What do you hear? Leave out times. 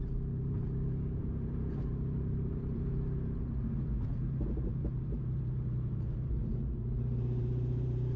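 C6 Corvette's straight-piped V8 exhaust with long-tube headers, running at a steady cruise as a steady low drone.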